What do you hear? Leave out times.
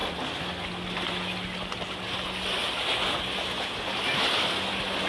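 Sea waves washing and splashing against the rocks of a concrete tetrapod breakwater, with wind on the microphone and a steady low hum underneath.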